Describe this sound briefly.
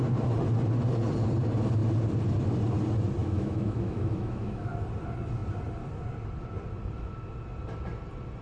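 Hankyu 8300 series commuter train running through the subway tunnel toward its terminus.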